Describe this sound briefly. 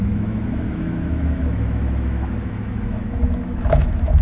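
A low steady rumble with a slowly wavering hum.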